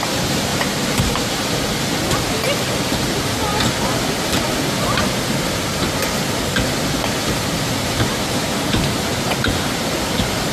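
Irregular sharp clicks and taps, about one or two a second, over a steady faint hiss.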